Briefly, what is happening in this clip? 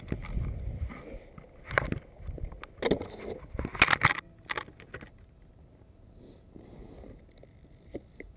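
Wind rumbling on a body-worn camera's microphone.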